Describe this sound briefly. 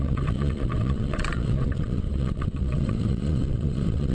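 Wind rushing over the microphone of a camera mounted on a hang glider.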